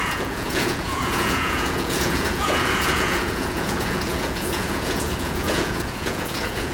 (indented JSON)
{
  "title": "Seraing, Belgique - The coke plant",
  "date": "2017-03-18 15:00:00",
  "description": "In the abandoned coke plant, walking in the \"tar\" section of the factory, while rain is falling. Everything here is dirty and polluted.",
  "latitude": "50.61",
  "longitude": "5.53",
  "altitude": "66",
  "timezone": "Europe/Brussels"
}